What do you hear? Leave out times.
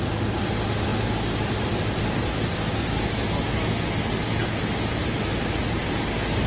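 Cessna 172's four-cylinder Lycoming piston engine and propeller heard from inside the cabin: a steady, loud drone with a low hum over airflow noise during a descending approach.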